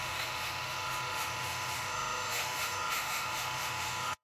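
Electric hair clippers buzzing steadily right at the microphone while trimming around the sideburn and ear; the buzz cuts off suddenly near the end.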